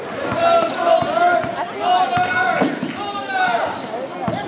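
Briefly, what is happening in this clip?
Basketball dribbled and bouncing on a hardwood gym floor during play, with people's voices calling out throughout, echoing in a large gym.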